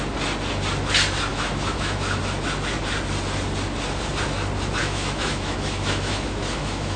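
Cloth scrubbing back and forth against the legs in quick, even strokes, faint, over a low steady hum.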